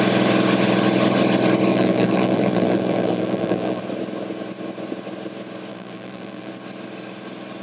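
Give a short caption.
Cirrus SR22T's turbocharged six-cylinder engine and propeller giving a steady drone inside the cockpit in flight.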